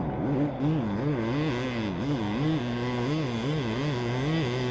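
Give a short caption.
Hillclimb dirt bike engine revving hard up a steep slope, its pitch rising and falling with the throttle.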